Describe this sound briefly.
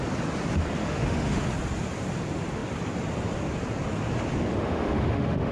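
Rushing whitewater of a flooded river heard from a kayak running the rapids: a steady roar of churning water with a few splashes and knocks against the boat and camera.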